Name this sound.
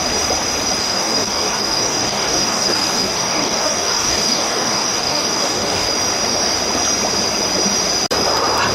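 insects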